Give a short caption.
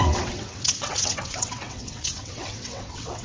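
Water poured from a plastic scoop over a wet horse's coat, splashing and dripping onto muddy ground, with hands rubbing the wet hair. Animal calls sound in the background.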